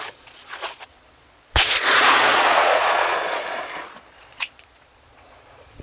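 A single .44 Magnum shot from a Taurus Raging Bull revolver about two seconds in, with a long echo rolling away for over two seconds. A short sharp click follows.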